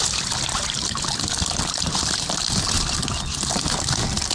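Water trickling and sloshing, broken by many small irregular splashes and drips.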